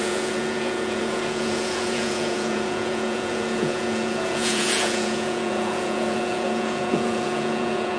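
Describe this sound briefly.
Express passenger boat's engines running steadily, heard on board as a constant drone with several steady hum tones.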